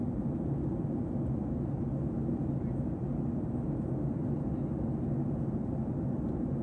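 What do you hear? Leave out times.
Steady cabin drone inside a Boeing 737 MAX 9 in flight, from its CFM LEAP-1B turbofans and the airflow over the fuselage, heard from a window seat near the wing. It is an even, low rumble with a faint hum and no change in level.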